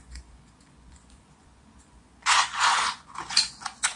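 Small 3D-printed plastic puzzle pieces scraping and clicking against each other as they are slotted together by hand: a few faint clicks, then a longer scratchy rasp a little past halfway and three shorter scrapes near the end.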